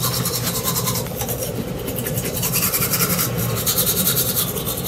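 Toothbrush scrubbing teeth in quick, rhythmic back-and-forth strokes, a faint steady scratching.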